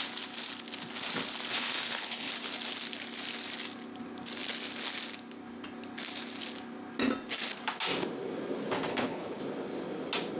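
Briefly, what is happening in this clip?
Close-up crinkling of a plastic bag of new potatoes as it is opened and handled, with potatoes knocking into a stainless steel bowl.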